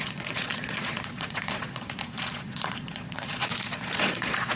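Crinkly cross-stitch kit packaging being handled and worked open by hand: faint, irregular crackling.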